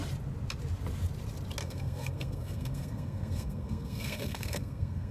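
Light scratching and rustling against a sisal-wrapped cat tower post: a few sharp clicks, then a brief rustle about four seconds in, over a steady low hum.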